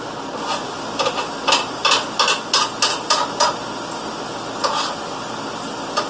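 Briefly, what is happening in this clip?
Steady background hum in a small kitchen, with dishes and utensils clinking and knocking at the counter: a few single clicks early on.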